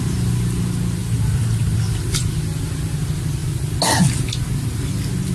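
A person coughs once, short and sharp, about three and a half seconds in, over a steady low hum.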